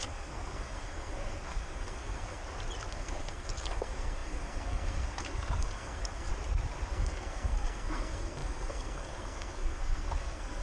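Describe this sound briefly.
A hooked chub splashing at the surface as it is played on a fly rod and drawn into a landing net, over the steady rush of a small stream. A few short splashes stand out.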